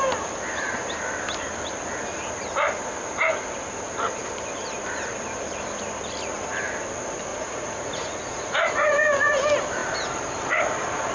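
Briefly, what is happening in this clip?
Steady high-pitched drone of insects.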